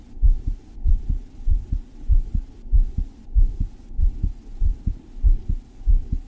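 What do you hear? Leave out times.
A man's heart beating hard, close-miked through a microphone strapped against his chest: a steady, regular run of deep thumps.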